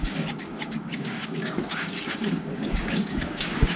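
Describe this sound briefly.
Grooming scissors snipping through a dog's coat, many quick irregular snips in a row.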